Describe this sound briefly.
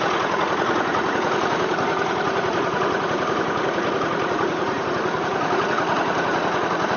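Small single-cylinder diesel engine of a portable drum concrete mixer running steadily.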